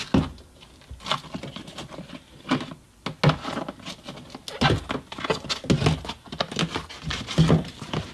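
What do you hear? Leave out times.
Foam vapour barrier sheet being peeled off a car's inner door panel: irregular crackling and rustling as it pulls away from its adhesive, with a few sharper taps.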